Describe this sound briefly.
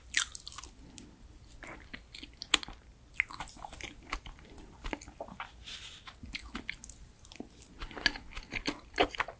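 Close-miked chewing of ice cream and chocolate cake.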